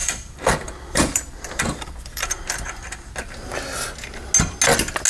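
Small metal screws clicking and clinking as they are handled and pushed through drilled holes in a pump-station mounting bracket. The taps are scattered, with a louder cluster near the end.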